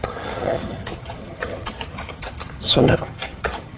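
Typing on a computer keyboard: a run of irregular key clicks as a short line is typed and entered. There is one louder brief sound about three seconds in.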